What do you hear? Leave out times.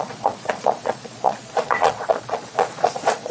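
A rabbit digging in a glass tank of sand, its front paws scraping the sand in a fast, continuous run of scratching strokes.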